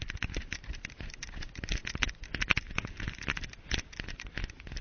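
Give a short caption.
Running footsteps crunching on packed snow, a dense steady crackle, mixed with clothing and gear rubbing against the camera microphone; a louder hiss comes and goes several times.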